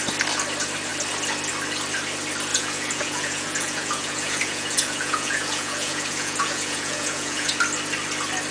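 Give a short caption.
Aquarium water trickling and dripping: irregular small plinks and ticks over a steady low hum.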